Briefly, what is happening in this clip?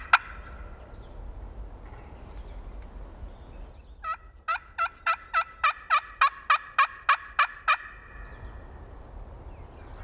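Turkey yelping.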